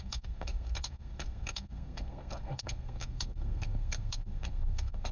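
Handheld self-adjusting wire stripper working on car radio harness wires: sharp metal clicks and snips from its jaws and spring mechanism, irregular, a few a second, as the old wires are cut off the plug.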